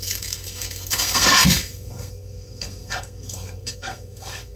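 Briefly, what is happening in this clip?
Clatter of a stainless frying pan and kitchen utensils while eggs are served onto toast.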